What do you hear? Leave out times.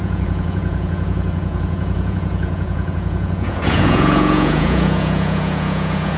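Log Father LF 2236 band sawmill's engine running steadily, slowly growing louder.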